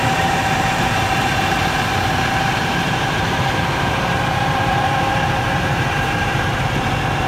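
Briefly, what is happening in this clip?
Hardinge HLV-H toolroom lathe: a steady machine hum.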